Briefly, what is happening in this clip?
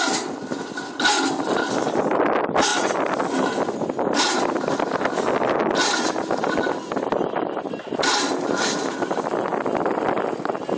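Electric PC strand pusher machine running, driving steel prestressing strand through a duct.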